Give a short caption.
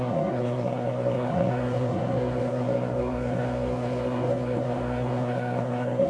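Stihl BR 800 Magnum backpack blower's two-stroke engine running at a steady, unchanging speed, with the rush of its air stream blowing wet snow.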